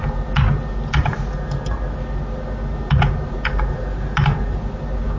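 Computer keyboard keys and mouse buttons clicking while operating the software, about ten separate sharp clicks, a few of them in quick pairs.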